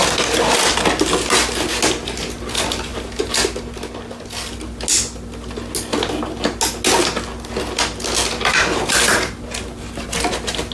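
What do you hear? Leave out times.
Cardboard and clear plastic toy packaging being handled: irregular clicks, taps and crinkles as a large plastic toy robot is worked out of its box and tray.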